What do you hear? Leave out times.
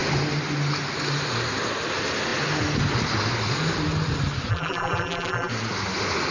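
Small waves washing onto a shore.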